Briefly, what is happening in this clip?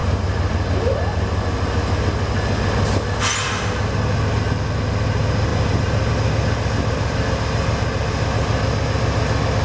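CSX diesel freight locomotives rolling slowly past, their engines running with a steady deep rumble.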